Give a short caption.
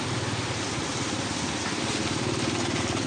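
Steady outdoor background noise.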